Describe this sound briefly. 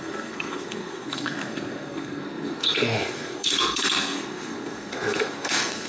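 Metal clinks and scrapes of a wrench turning a bolt threaded into a rusted rear brake drum, the bolt used to press the seized drum off the hub.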